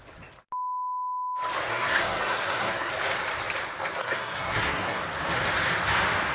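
About half a second in, a flat, steady bleep tone replaces the sound for about a second. Then strong wind rushes loudly and buffets the microphone, surging in gusts.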